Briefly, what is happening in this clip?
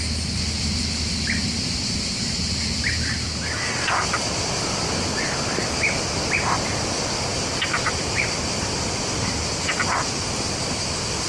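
Steady high-pitched insect chorus.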